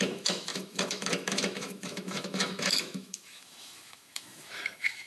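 Hand ratchet clicking rapidly as the mounting bolts of a band saw's blade shear are backed out. The clicking stops about two and a half seconds in, followed by a few light metal clicks.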